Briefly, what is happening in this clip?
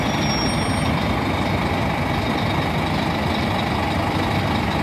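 Diesel intercity coach engine running as the coach drives slowly past close by.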